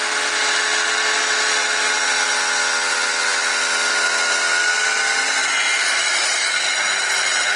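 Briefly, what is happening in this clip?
Electric wet tile saw with a diamond blade running and cutting through a rock, a steady whine with the grind of stone.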